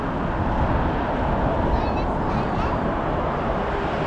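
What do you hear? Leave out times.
Wind rumbling on the action camera's microphone as the bicycle rides along, over the steady noise of car traffic on the multi-lane road alongside.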